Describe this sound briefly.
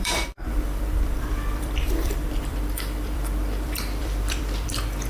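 Chewing of boiled pork intestine: soft mouth sounds with scattered small clicks.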